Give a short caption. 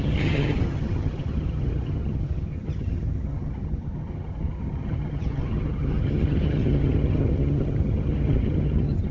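Wind buffeting an action camera's microphone on a selfie stick during tandem paraglider flight: a loud, steady low rumble of rushing air.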